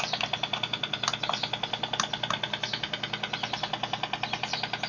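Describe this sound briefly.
Over-the-horizon radar interference on the 17-metre band: a rapid, even pulsing buzz received in AM mode and heard through a Yaesu FT-817 transceiver's speaker.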